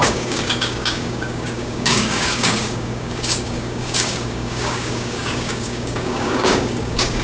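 Clatter of a tray of cookies being put into an oven and the oven door handled: scattered metal knocks and scrapes, with the loudest knock near the end.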